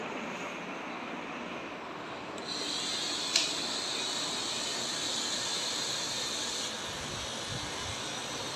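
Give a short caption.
Small battery-powered DC gear motor of a toy construction-kit car whirring steadily, with a few light knocks from the car being handled.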